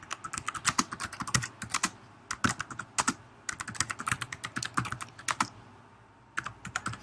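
Typing on a computer keyboard: quick runs of key clicks, a short pause about three-quarters of the way through, then typing again.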